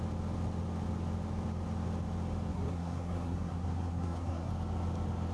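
Cessna 182's six-cylinder Lycoming engine and propeller droning steadily, heard inside the cabin in flight.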